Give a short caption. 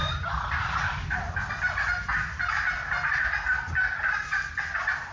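A group of wild turkeys calling, many short overlapping calls.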